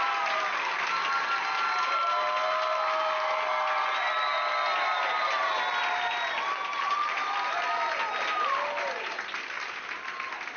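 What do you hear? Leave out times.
Audience cheering and applauding, with many voices holding high shouts and whoops over the clapping.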